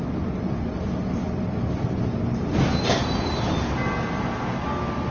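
Inside a CTA Blue Line rapid-transit car standing at a station: a steady low rumble from the car, a sharp click a little past halfway, then faint steady high-pitched tones through the second half.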